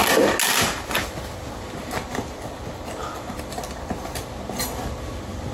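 A utility knife being handled right by the microphone: two loud clattering knocks close together under half a second in, then a few faint scattered clicks.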